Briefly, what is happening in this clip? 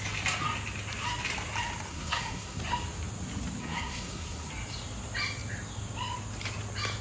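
Short bird calls repeating on and off, over a steady low hum.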